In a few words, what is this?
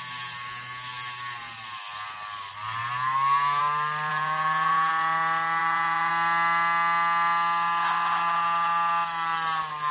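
disc sander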